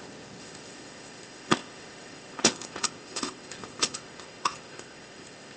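Scattered clinks and knocks of a camping mess tin, its lid and a plate being handled and set down, a few of them ringing briefly; the loudest comes a little under two and a half seconds in.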